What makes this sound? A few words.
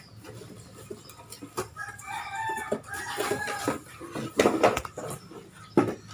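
rooster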